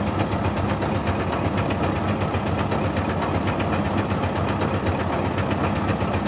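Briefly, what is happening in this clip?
Truck engine idling steadily, an even running sound that does not change.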